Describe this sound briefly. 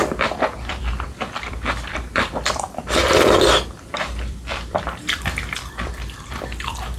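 Close-miked eating of janchi guksu, Korean noodles in spicy broth: wet slurps of noodles and broth from a wooden spoon, with chewing and small mouth clicks in between. A few longer, louder slurps stand out.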